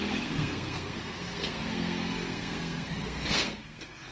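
Industrial shoe sewing machine running steadily as it stitches fabric, its motor and needle mechanism humming. Near the end it stops with a short sharp noise.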